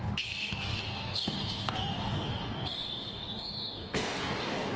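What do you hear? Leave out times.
A basketball being dribbled on a hard court floor in an echoing hall.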